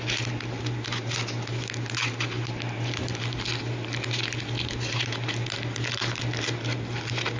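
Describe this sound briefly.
Foil wrapper on a chocolate egg being peeled and crinkled by hand.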